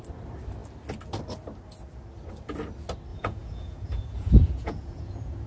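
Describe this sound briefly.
Clicks and knocks of a truck windshield wiper arm and blade being handled and fitted onto the cowl.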